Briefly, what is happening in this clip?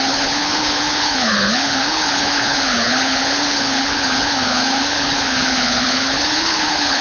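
FPV racing quadcopter's motors and propellers whining loudly, the pitch wavering up and down with the throttle.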